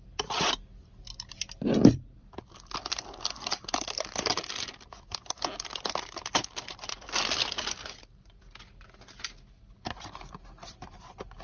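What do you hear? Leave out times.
Hands tearing open the cellophane and cardboard of a Panini Select basketball hanger box.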